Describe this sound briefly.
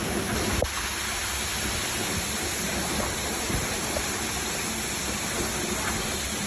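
Steady rush of running water, with two sharp clicks.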